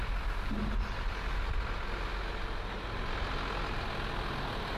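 Diesel engine of a Mercedes-Benz horse truck running steadily as the truck drives up close, with a deep low rumble.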